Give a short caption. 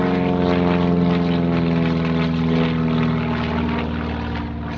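TB-30 Epsilon's propeller and piston engine flying past, the engine pitch dropping steadily as it passes.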